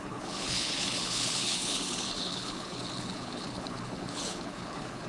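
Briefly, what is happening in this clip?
Waffle batter sizzling on the hot plates of a Takada ISB-068 electric waffle maker as it is poured, over a steady background hum.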